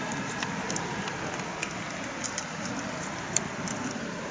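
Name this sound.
ambience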